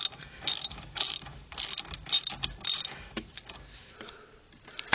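Hand ratchet wrench clicking in quick back-and-forth strokes, about two a second, as a brake bolt is tightened. The strokes ease off after about three seconds, with one sharp click shortly before the end.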